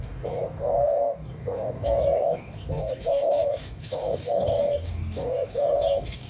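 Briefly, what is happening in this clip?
Spotted dove cooing.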